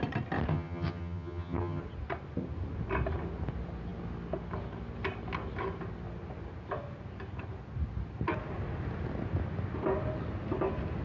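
Irregular clicks and light knocks of hand tools and plastic parts being handled on a small engine's air-filter housing and carburetor. The loudest knock comes about half a second in.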